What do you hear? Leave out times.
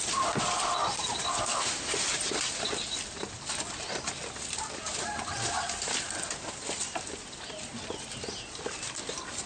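Chickens clucking on and off in repeated runs, over a scatter of dry crackles and rustles from goats tugging at and chewing cut palm fronds.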